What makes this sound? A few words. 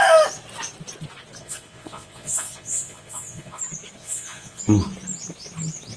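rooster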